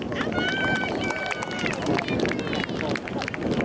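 Scattered hand-clapping from a small crowd, with a high-pitched voice calling out in a long held shout from about half a second in, and fainter calls later.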